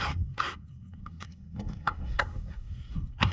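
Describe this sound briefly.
Cordless drill backing a screw out of a wooden fence post in short bursts.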